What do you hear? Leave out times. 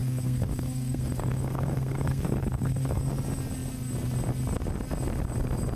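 DJI Flamewheel F550 hexacopter's six electric motors and propellers, heard from on board, humming steadily over a rushing noise.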